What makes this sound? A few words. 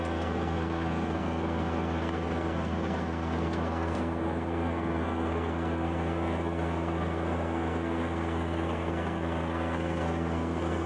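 tractor engine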